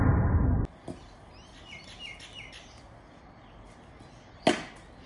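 A loud, low burst of noise that cuts off abruptly about a second in, then birds chirping a few short falling notes in the background. Near the end comes one sharp crack of a cricket bat striking the ball.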